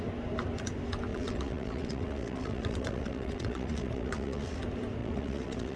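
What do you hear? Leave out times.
Typing on a laptop keyboard.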